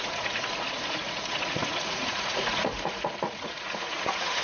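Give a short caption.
Rabbit pieces deep-frying in hot oil in an electric countertop deep fryer, with a steady sizzling hiss of bubbling oil.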